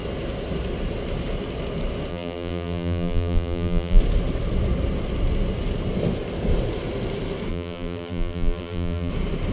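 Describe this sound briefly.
Inside the cabin of a Chery Tiggo 7 Pro driving along a muddy forest dirt track.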